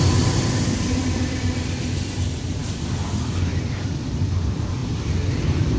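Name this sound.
freight train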